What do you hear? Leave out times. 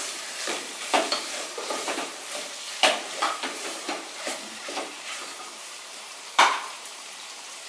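Vegetables sizzling as they fry in spices in an aluminium pressure cooker, stirred with a wooden spatula that knocks and scrapes against the pot at irregular moments.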